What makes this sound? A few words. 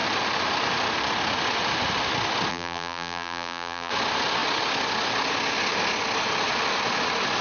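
lorry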